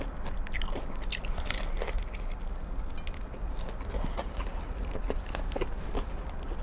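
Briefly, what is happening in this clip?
Close-up chewing and biting of crispy breaded fried chicken strips: many sharp crunches and wet chewing.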